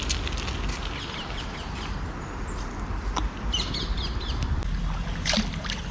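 Hooked perch splashing and thrashing at the water's surface on a short line, with one sharp loud splash about five seconds in.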